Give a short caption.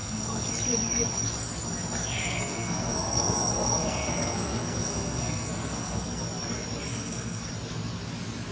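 Insects trilling steadily in a high thin tone.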